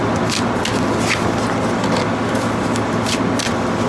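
Tarot cards being handled and shuffled, heard as a handful of sharp, separate card snaps and flicks at uneven intervals.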